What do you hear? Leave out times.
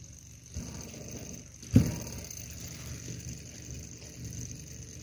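Small Stirling engine running quietly with a faint, steady mechanical whirr.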